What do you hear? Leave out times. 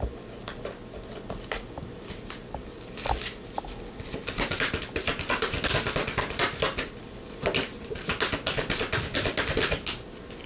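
Tarot cards being shuffled and handled by hand.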